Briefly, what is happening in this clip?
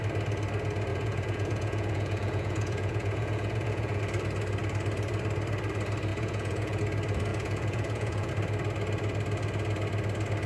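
Cine film projector running: a steady whirr and fast, even clatter from the film-advance mechanism over a low motor hum.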